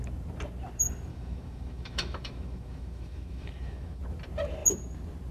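A SECOA rope lock on a counterweight fly system's locking rail being worked by hand at its handle and adjustment screw while it is adjusted for rope and dog wear: three sharp mechanical clicks, two of them with a brief high squeak, the loudest about four and a half seconds in.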